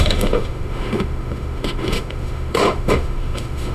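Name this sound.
shrink wrap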